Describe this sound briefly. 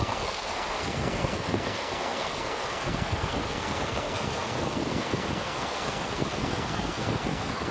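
Small waves breaking and washing up a sandy beach, a steady rush of surf mixed with wind buffeting the microphone.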